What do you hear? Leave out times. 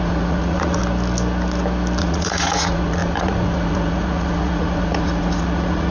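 Tiny knife cutting through a miniature crumb-coated fried shrimp on a wooden board: a few light crisp clicks.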